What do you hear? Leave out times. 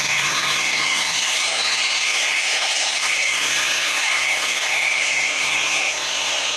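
Handheld angle grinder cutting through a perforated steel cable tray.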